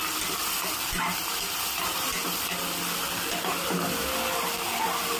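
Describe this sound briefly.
Chopped onions and green chillies sizzling in hot oil in a pressure cooker, with a steel spoon scraping and clicking against the pot as they are stirred.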